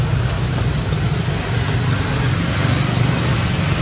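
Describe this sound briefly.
Steady low rumble.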